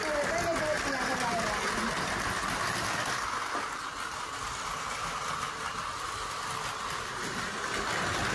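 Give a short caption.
Two battery-powered Tomy Plarail toy trains, one of them the MSE Romance Car, running on plastic track. Their small motors and gears make a steady buzzing whir that starts suddenly as they are set off.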